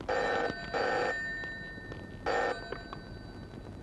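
Desk telephone ringing: two rings in quick succession, then one shorter ring about two and a half seconds in, after which it stops as the call is picked up.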